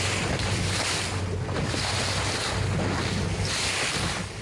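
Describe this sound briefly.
A small powerboat's engine drones steadily while the hull slaps through 3-to-5-foot seas.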